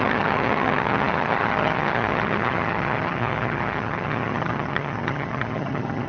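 Crowd applauding with dense, steady clapping and a low hum underneath. The clapping slowly fades and cuts off suddenly at the very end.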